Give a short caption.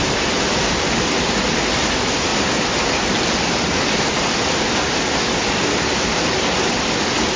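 Steady downpour of rain, an even hiss with no break.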